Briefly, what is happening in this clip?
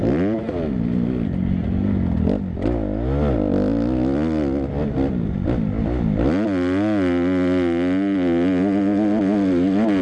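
Dirt bike engine revving hard on a motocross track, its pitch climbing and dropping again and again as the throttle is opened and shut.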